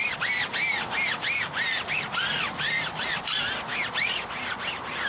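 Foam applicator pad squeaking against a rubber tyre sidewall as tyre dressing is wiped on in back-and-forth strokes. About three squeaks a second, each rising and then falling in pitch with the stroke.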